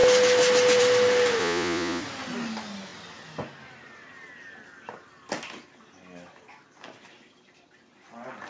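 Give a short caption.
A canister vacuum cleaner switched on, its motor rising at once to a loud, steady whine with many small clicks through the suction noise.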